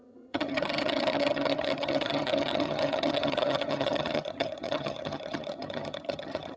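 DeWalt FlexVolt 60V cordless table saw running with its blade spinning free, no wood being cut: a loud, steady motor-and-blade noise that starts abruptly under half a second in and cuts off abruptly about six seconds later.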